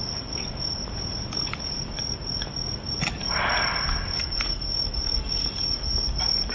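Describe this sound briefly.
Crickets singing in a steady, continuous high-pitched trill, over a low background rumble with scattered light clicks.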